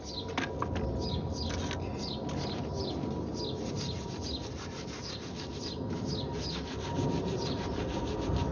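Bristle wheel brush scrubbing a wet, foamy alloy wheel between the spokes, a fast rubbing swish. A bird calls with a short falling chirp over and over in the background.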